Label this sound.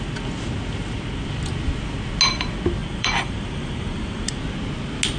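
spoon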